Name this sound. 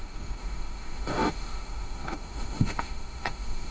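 handling noise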